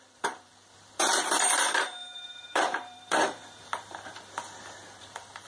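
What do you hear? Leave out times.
High-heeled shoe kicking into the glass door of a wooden wall-mounted pendulum clock: a series of crashes and knocks as the glass breaks and shards clink, with brief metallic ringing after the heavier hits.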